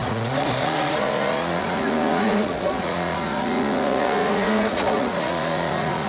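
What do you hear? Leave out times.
Opel Ascona A rally car's four-cylinder engine heard from inside the cabin at racing pace.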